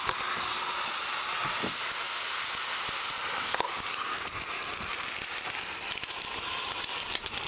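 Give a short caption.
Homemade saltpetre-and-sugar smoke bomb burning in a tin can.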